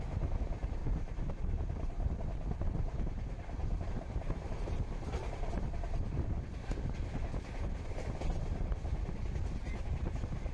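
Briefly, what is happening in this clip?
Express passenger train running on the track: a steady, loud low rumble of the moving coach.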